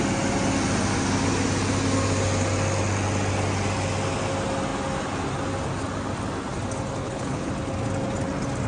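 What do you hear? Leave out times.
Tractor engines running under steady load while a forage wagon unloads chopped triticale silage onto a silage bagger's conveyor: a steady engine hum over a continuous wash of machinery noise.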